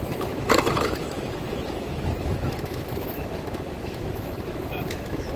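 Steady rumble of city street traffic and wind on a moving bicycle-mounted camera's microphone, with a brief loud knock about half a second in.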